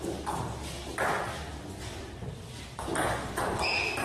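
Table tennis ball being struck back and forth in a doubles rally: sharp pings of the ball off bats and table, several strikes at uneven spacing. A short squeak near the end.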